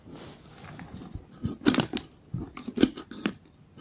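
Handling noise from a stainless steel travel mug and its plastic lid: a few sharp clicks and scrapes, clustered about two and three seconds in, as the mug is opened and turned in the hand.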